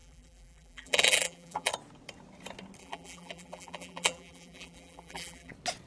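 Ratchet wrench with a socket clicking as it turns out a brake caliper support bolt: a quick burst of rapid clicks about a second in, then a steady run of ticks, several a second.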